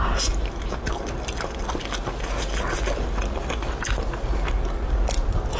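Biting into and chewing a crunchy cartilage grilled sausage, close to a lapel microphone, with crisp crackly bites about half a second in and again around four and five seconds in, and soft chewing clicks between them.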